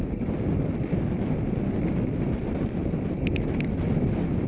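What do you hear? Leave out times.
Wind buffeting the microphone of a camera on a moving bicycle: a steady rushing noise.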